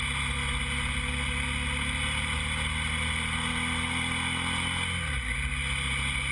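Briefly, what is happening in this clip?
KTM motorcycle engine running steadily under way.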